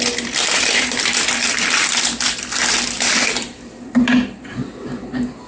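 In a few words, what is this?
plastic bag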